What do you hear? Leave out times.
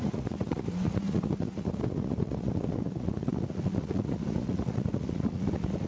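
Twin inboard engines of a Yamaha 242 Limited jet boat accelerating hard.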